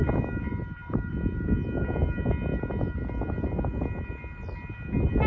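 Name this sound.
train horn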